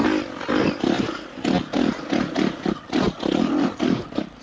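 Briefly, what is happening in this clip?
Dirt bike's single-cylinder four-stroke engine revving in repeated throttle bursts while riding.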